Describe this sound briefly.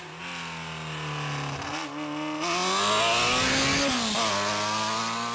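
1992 Yamaha FZR600R's inline-four engine running with the exhaust removed, open pipes.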